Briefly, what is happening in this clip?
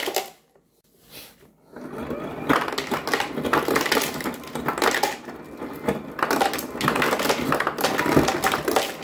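LG LHSXS2706S side-by-side refrigerator's door ice dispenser running on crushed ice: the crusher grinding and ice chips clattering into a plastic measuring bowl in a dense, continuous rattle.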